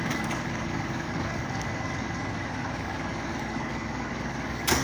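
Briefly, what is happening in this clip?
Liebherr reach stacker's diesel engine idling.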